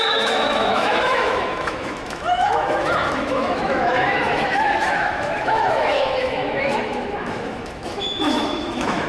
This is the sound of Oxford Roller Derby practicing. The team is nearly all-female and I have been interviewing comrades within it about their relationship to sportswear and the fashions associated with this sport for my project, Fabric of Oxford. It is a fantastically violent contact sport and I was really interested to hear how much attraction this holds for women in particular.
Oxfordshire, UK